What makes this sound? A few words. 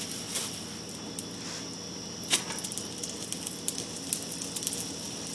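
frying butter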